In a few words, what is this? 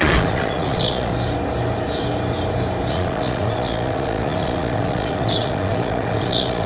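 bird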